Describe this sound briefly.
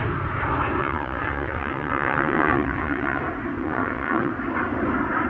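Jet aircraft noise receding: a steady rushing sound that fades slowly and grows duller as its high end drops away.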